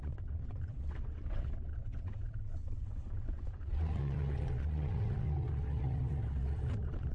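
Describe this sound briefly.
Off-road 4x4 SUV driving over a rough grassy track: a steady low rumble of engine and wind buffeting on the hood-mounted microphone.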